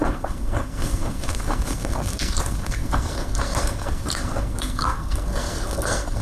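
A person chewing fried fish and rice with crunching and wet mouth clicks, while fingers pick through the crisp fried fish.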